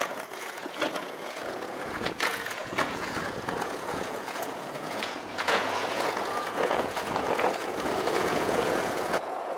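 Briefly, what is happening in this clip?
Skateboard wheels rolling over rough street pavement, a steady gritty roll broken by repeated sharp wooden clacks of tail pops, flips and landings.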